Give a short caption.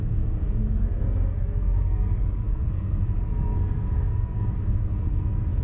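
Wheeled excavator's diesel engine running with a loud, steady rumble, heard from inside the cab as the machine drives along the road.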